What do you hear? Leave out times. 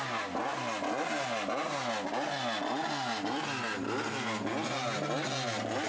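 Volkswagen Vento Turismo Nacional race car's engine revved over and over in quick blips.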